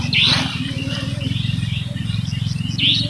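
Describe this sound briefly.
Dusk outdoor ambience: birds chirping in short, repeated calls over steady insect trilling and a low steady hum.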